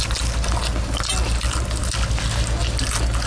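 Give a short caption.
People eating fried rice: spoons clicking and scraping on dishes, with chewing, heard as many scattered short clicks.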